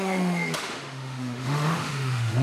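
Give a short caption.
Rally car engine revving hard through a bend, its pitch climbing and dropping several times with gear changes and throttle lifts.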